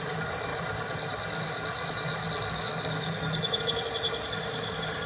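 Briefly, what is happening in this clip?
Drill running steadily under load, spinning a hickory dowel through a dowel-cutting die that shaves it down from half an inch to 3/8 inch.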